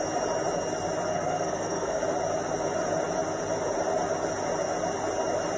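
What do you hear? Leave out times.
Indesit front-loading washing machine on its spin cycle, the drum spinning at a steady speed. The motor and drum give an even whir with a thin high whine over it.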